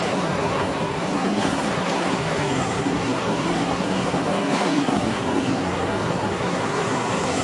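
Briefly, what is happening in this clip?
Hitachi 50-tonne high-reach demolition excavator working: a steady diesel engine hum with hydraulic noise, a faint high squeal now and then, and a few short knocks.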